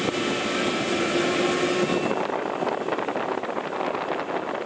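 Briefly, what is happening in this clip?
Steady machinery noise inside a tourist submarine's passenger cabin.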